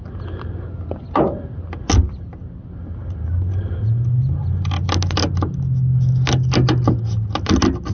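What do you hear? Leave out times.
An adhesive-backed plastic emblem being pried off a pickup's sheet-metal cab panel with a flat pry tool: scattered scrapes and clicks.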